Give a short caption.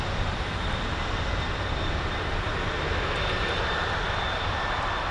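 Boeing 747-400 freighter's four jet engines spooling up to takeoff thrust.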